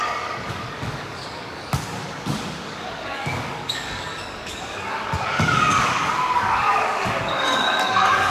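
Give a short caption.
Indoor volleyball play: players' shouts and calls, with the ball being hit and bouncing on the hard court, echoing in a large sports hall.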